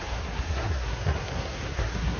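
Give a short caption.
Steady rain falling, with scattered sharp drop hits over a constant low rumble.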